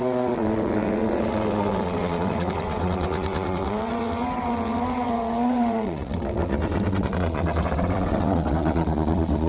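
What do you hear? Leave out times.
Long-tail racing boat's engine running hard at high revs, its pitch wavering up and down as the throttle changes.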